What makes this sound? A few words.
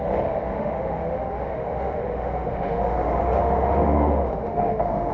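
car engine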